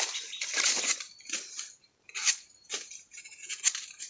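Dry bamboo shoot sheaths tearing and crackling in about half a dozen short strokes as a young bamboo shoot is stripped by hand, with rustling of dry bamboo leaves.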